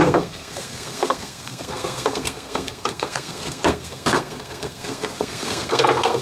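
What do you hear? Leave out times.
Handling noise as electrical wires are pushed and tucked up into the sheet-metal ceiling box of an RV air conditioner: scattered clicks and knocks with rustling.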